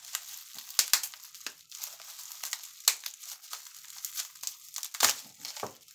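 Plastic bubble wrap crinkling and rustling as it is cut and pulled off a diecast toy car by hand, with a few sharp clicks among it, the loudest a little over five seconds in.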